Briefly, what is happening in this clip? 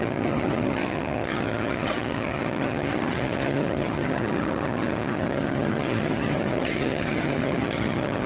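Indoor ice hockey game din: a steady rumble of skate blades on the ice, dotted with scattered clacks of sticks and puck, under the chatter of spectators.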